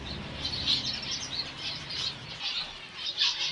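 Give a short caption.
Small caged finches chirping with many short, high twittering calls, and wings fluttering as the birds are set flying.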